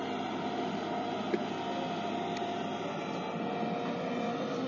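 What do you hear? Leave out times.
JCB tracked hydraulic excavator's diesel engine running with a steady drone while the boom and bucket work a pile of sand.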